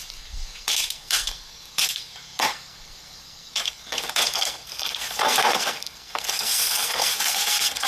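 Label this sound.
wood chopping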